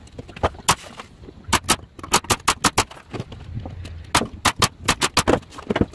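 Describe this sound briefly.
Plywood drawer panels knocking and clattering against each other and a wooden workbench as they are stood up and fitted together into a box: two spells of sharp, irregular knocks and taps with a short lull between them.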